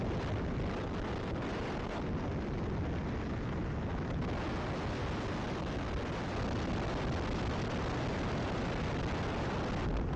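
Heavy wind buffeting on the microphone of a camera on a moving motorcycle: a loud, steady rush of noise that stays level throughout.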